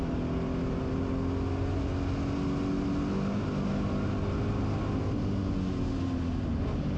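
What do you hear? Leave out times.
Ford V8 of a 1965 Alan Mann Racing Mustang heard from inside the cabin at racing speed, its note rising and falling with throttle and gear changes.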